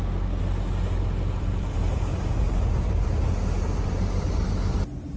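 A boat under way on its outboard motor: a steady low engine rumble under a rushing wash of wind and water noise, which drops away abruptly near the end.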